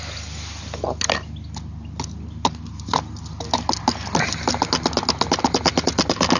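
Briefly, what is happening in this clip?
Penknife cutting pumpkin on a plastic chopping board: scattered knocks and clicks.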